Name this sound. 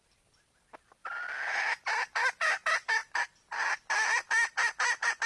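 junglefowl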